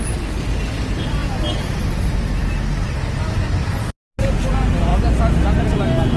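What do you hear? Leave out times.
Road traffic.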